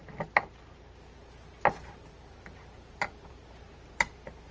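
A handful of small, sharp metallic clicks spaced irregularly about a second apart: reel drag and tension washers tapping against the main gear as they are worked off it by hand.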